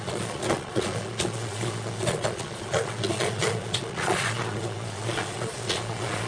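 Small screws being turned by hand with a screwdriver into a plastic toy-kit motor housing: irregular small clicks and scrapes of the screwdriver and plastic parts, over a steady low hum.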